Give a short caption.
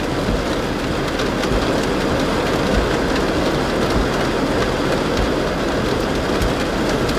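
Heavy rain drumming on a car's roof and windscreen, heard from inside the cabin, as a steady rushing that grows slowly louder as the downpour thickens.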